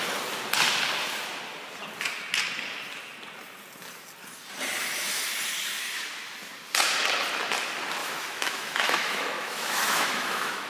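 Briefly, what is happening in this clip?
Ice hockey sticks, pucks and skates in an echoing rink: sharp cracks of shots.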